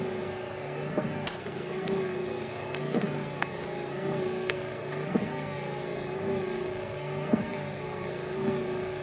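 Ford XC Falcon electric windscreen wiper motor driving the freshly rebuilt wiper linkage through the scuttle: a steady motor hum that dips in pitch about once a second as the wipers sweep, with a light click at each turn of the sweep. The owner judges the rebuilt linkage all right.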